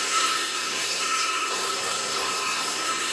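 A thickness planer runs for about half a second. The sound then changes abruptly to a table saw running and ripping along a hardwood board, resawing it thinner: a steady whine over the hiss of the blade in the wood.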